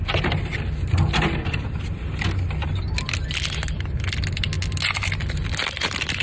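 Foil wrapper of a Pokémon trading card booster pack crinkling and crackling as it is handled and torn open by hand, in several bursts of crackle.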